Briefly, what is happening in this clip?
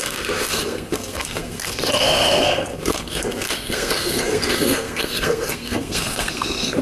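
Chewing and crunching of crispy food, an air-fried egg roll and tortilla chips.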